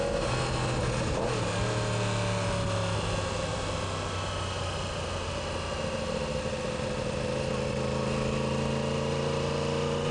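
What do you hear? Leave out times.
2016 Yamaha R1's crossplane inline-four, breathing through a cheap aftermarket slip-on exhaust tip, pulling through traffic.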